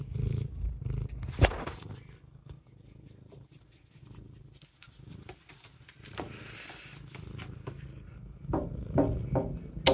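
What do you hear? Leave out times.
Domestic cat purring close to the microphone, a low uneven rumble, with rustling and a few sharp clicks and knocks.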